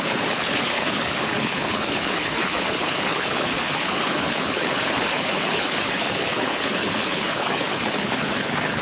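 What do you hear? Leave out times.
Heavy rain pouring down, a dense, steady hiss.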